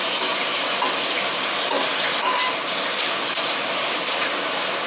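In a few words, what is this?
frying pan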